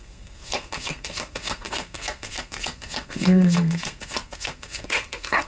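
A tarot deck being shuffled by hand: a quick, uneven run of soft card slaps and clicks that starts about half a second in.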